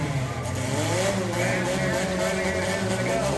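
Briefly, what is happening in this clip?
Demolition derby vehicle engines revving hard, the pitch climbing and falling several times.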